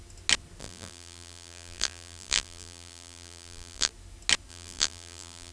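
Computer mouse clicking: about eight short, sharp clicks, several of them about half a second apart, with long gaps between groups.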